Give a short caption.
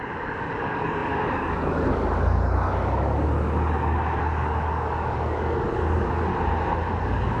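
Road traffic going by close by.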